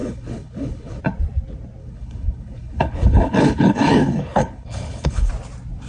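Serrated bread knife sawing through a slab of soft slider rolls on a wooden cutting board: repeated rasping back-and-forth strokes that grow louder about three seconds in.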